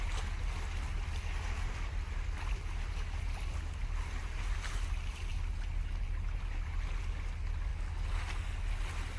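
Wind buffeting the microphone as a steady low rumble, over the hiss and wash of sea waves breaking on concrete breakwater blocks.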